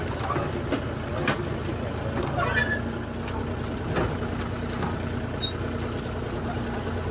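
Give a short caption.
John Deere tractor engine running steadily while pulling a water-wheel transplanter through rolled rye, with scattered clicks and short high chirps.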